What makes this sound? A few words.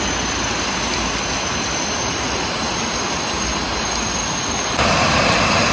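crickets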